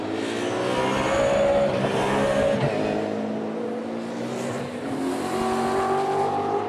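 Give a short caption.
A pack of Superstars Series saloon race cars braking and downshifting into a chicane and accelerating out, several engines at once with their notes sliding up and down.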